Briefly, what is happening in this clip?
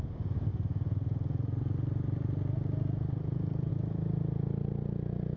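Motorcycle engine running as the bike rides along.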